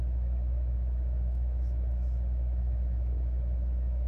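A steady low hum, unchanging in level, with no other sound rising above it.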